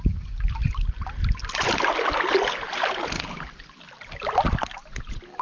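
Water splashing at the surface as a small hooked smallmouth bass is reeled up to the side of a small boat, with a burst of splashing about one and a half seconds in and scattered knocks of rod and reel handling.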